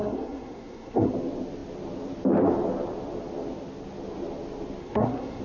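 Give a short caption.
Battlefield gunfire: five heavy bangs at uneven intervals, each with a short echoing tail.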